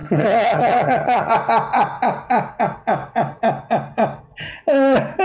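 A man laughing in a long run of short "ha" bursts, about four a second, falling off after about four seconds, with one more short burst near the end.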